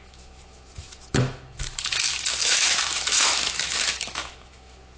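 A foil trading-card pack being torn open and its wrapper crinkled by hand: a dense crackly rustle for about two and a half seconds in the middle, after a single soft knock about a second in.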